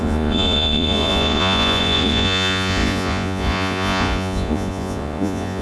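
Whiteboard marker writing: short rasping strokes with small taps as it touches the board. About half a second in, a steady high-pitched squeal holds for about two seconds, then stops.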